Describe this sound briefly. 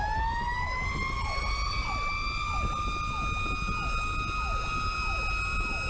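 Fire engine's Federal Q2B mechanical siren heard from inside the cab. It coasts down slowly in pitch, winds back up to a high held wail, and repeats this rise and fall several times. Under it runs the steady low drone of the truck's diesel engine and road noise.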